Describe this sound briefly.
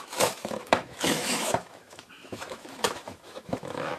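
Cardboard snack-cake box being torn open along its tear strip.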